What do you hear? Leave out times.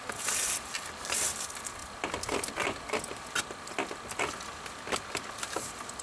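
Hands working plastic poly tubing onto a fitting: irregular clicks, creaks and rustles of the tubing and its tape-wrapped end.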